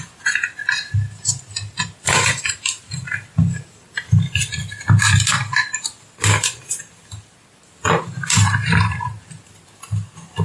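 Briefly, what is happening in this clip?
Amplifier circuit boards, wiring and a metal chassis bracket handled on a workbench.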